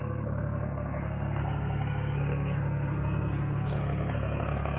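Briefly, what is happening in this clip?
An engine running steadily at an even speed, growing gradually louder.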